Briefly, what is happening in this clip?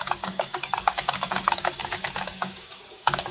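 Typing on a computer keyboard.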